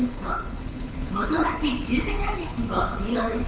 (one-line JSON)
{"title": "yokohama, parking garage, announcement", "date": "2011-06-28 18:02:00", "description": "Inside the entrance of a parking garage. A repeated female automatic voice announcement.\ninternational city scapes - topographic field recordings and social ambiences", "latitude": "35.44", "longitude": "139.65", "altitude": "8", "timezone": "Asia/Tokyo"}